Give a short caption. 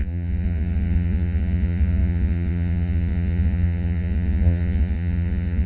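A steady low hum over a constant background noise, with no change in pitch or level.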